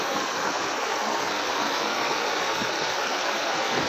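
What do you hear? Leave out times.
Shallow, stony river rushing over rocks and around boulders: a steady, even rush of water that does not change.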